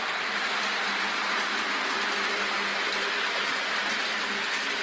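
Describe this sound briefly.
Model trains running on layout track.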